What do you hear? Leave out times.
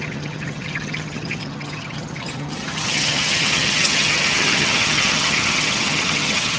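Fish deep-frying in hot oil in a large wok.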